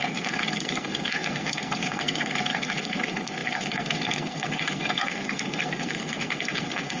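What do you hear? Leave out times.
Underwater crackling: a steady stream of sharp, irregular clicks over a low hiss, picked up by a camera in its waterproof housing on the sea floor.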